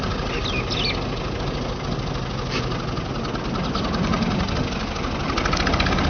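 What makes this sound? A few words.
tractor engine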